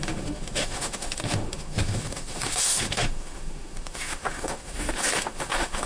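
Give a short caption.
Plastic CD jewel case being handled and opened.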